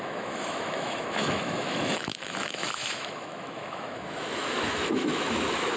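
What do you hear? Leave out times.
Rider and camera splashing into the pool out of an enclosed speed water slide.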